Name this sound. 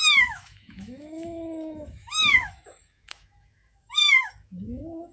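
cat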